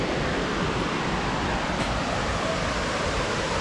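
Steady, even rushing of a waterfall heard at a distance.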